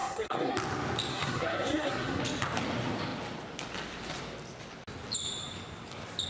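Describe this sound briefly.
Live basketball game sound in a gym: a basketball bouncing on the hardwood court, with players' indistinct voices calling out and echoing in the hall.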